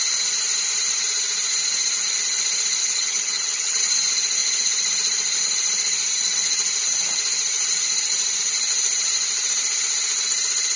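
Electric hand blender with whisk rods running steadily, beating cake batter in a bowl: a continuous high motor whine.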